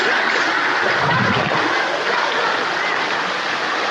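Shallow creek running over a stony bed: a steady, even sound of flowing water.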